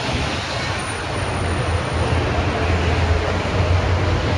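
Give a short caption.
Steady road traffic noise with a low engine rumble from passing vehicles.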